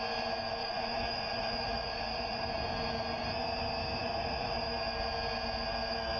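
Quadcopter's electric motors and propellers running steadily in flight, heard from the onboard camera: a steady whine of several held tones over a rushing noise.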